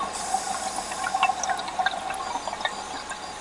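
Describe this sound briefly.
Scuba regulator breathing heard underwater.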